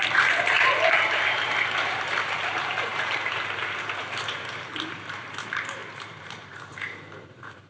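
Congregation applauding, the clapping dying away over several seconds to almost nothing near the end.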